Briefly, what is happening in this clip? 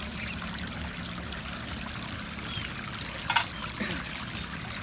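Water trickling steadily as it wells up and flows over a stone Shiva lingam.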